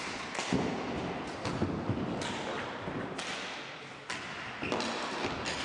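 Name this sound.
indoor sport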